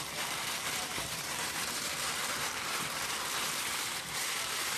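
Tissue paper rustling and crinkling as hands unwrap it from a pair of sneakers in a cardboard shoebox, getting louder about halfway through and again near the end.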